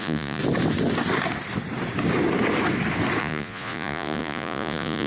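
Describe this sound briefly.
Snowboard sliding over snow, its edge scraping in swells that rise and fall with each turn, mixed with wind rushing over the phone's microphone.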